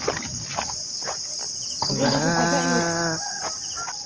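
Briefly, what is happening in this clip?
Steady, high-pitched chorus of insects.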